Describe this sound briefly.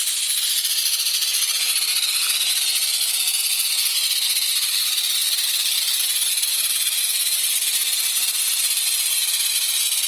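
Two small live-steam garden railway locomotives running together with a steady high hiss of steam.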